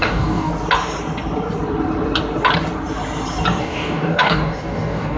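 JCB backhoe loader's diesel engine running steadily while the bucket digs soil, with a scatter of sharp, irregular clicks and knocks from the digging bucket.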